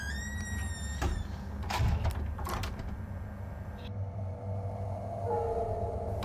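A door creaking open: a high hinge squeal that steps upward in pitch over about a second and a half, followed by a few dull thuds or knocks, then a low steady hum.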